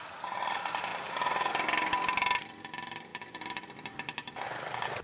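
Small three-wheeled auto-rickshaw engine revving hard as the vehicle is driven tipped up on two wheels, turning into a fast rattling pulse partway through before dying away near the end.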